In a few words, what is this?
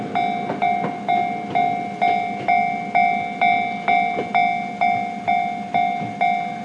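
level crossing bell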